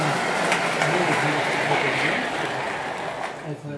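O-gauge model train running on three-rail track: a steady rolling noise of wheels on the rails that eases off near the end.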